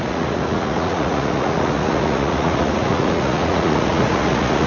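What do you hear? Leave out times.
Small ocean waves breaking on a sandy beach and washing up the shore: a steady rush of surf with louder surges as each wave breaks.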